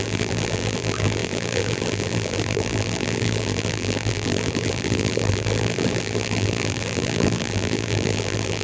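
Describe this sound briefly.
Bathtub filling from the tap: water pours steadily into the tub as an even, unbroken rush.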